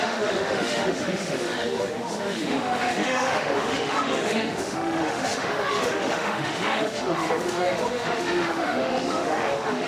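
Many people chatting at once in a large hall, a steady babble of overlapping voices with no single speaker standing out.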